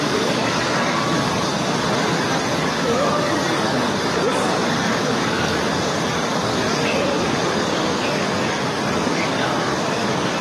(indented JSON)
{
  "title": "대한민국 서울특별시 서초구 양재동 126-1 - Yangjae Citizens Forest, Tennis Court, Magpie, Cicada",
  "date": "2019-08-07 14:03:00",
  "description": "Yangjae Citizens Forest, Tennis Court, Magpie, Cicada\n양재시민의숲, 테니스치는 사람들, 까치, 매미",
  "latitude": "37.47",
  "longitude": "127.04",
  "altitude": "24",
  "timezone": "Asia/Seoul"
}